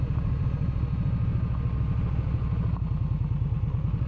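Motorcycle engine running steadily while riding along a gravel road, its low exhaust pulses even and unbroken.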